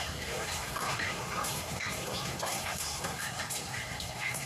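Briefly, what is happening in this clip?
Eggs frying in hot oil in a cast iron skillet.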